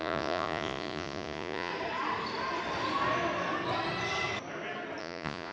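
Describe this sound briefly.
Indoor basketball game sounds in an echoing gym: players' voices calling out over the play, with the ball bouncing on the hardwood floor.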